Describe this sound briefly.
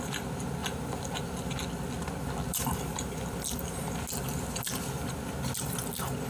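A person chewing a piece of flatfish nigiri close to the microphone, with scattered sharp, wet mouth clicks.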